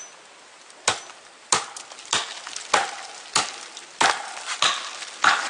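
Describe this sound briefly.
Hatchet chopping branches off a standing tree, overhead.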